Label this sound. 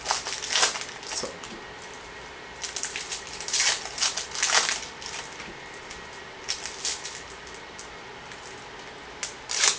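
card pack wrapper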